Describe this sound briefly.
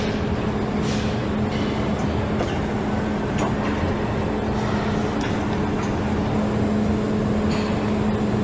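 Assembly-line machinery running: a steady machine hum with scattered clicks and knocks from automated stations.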